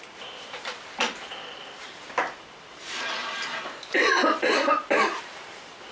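A person coughing three times in quick succession, about four seconds in, after a couple of faint clicks.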